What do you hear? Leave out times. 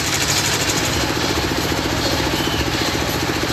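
Motorboat engine running steadily at an even, fast pulse.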